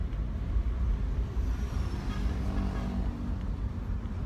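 A car driving along a street with a side window open: steady low road and engine rumble. About two seconds in, a passing vehicle's engine note briefly rises over it.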